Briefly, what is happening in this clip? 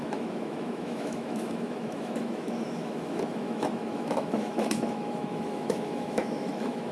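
A cardboard box being opened by hand: scattered taps, scrapes and rustles as the flap is pulled open and the card insert is drawn out. A steady room hum runs underneath.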